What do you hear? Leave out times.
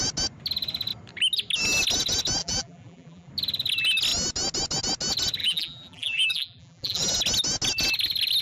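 Prenjak kepala merah (red-headed prenjak) lure call: loud, fast, high-pitched chattering trills in short repeated phrases over a steady high buzzing tone, broken by a few brief pauses.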